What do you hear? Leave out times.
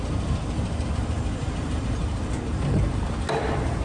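Steady low rumble of street noise.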